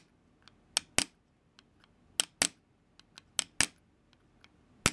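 Hammer striking a steel pin punch, sharp metal-on-metal taps in about five quick pairs, driving out the peened-over pin that holds the wooden handle on a socket awl; the pin is moving.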